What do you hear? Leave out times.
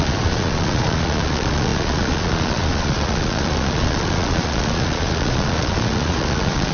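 Steady rush of running water, an even hiss that holds without pause or change.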